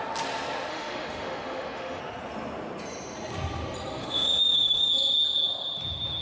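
Volleyball being played in a reverberant sports hall: the ball thuds and players call out to each other. About halfway through, a steady high-pitched tone starts and holds to the end.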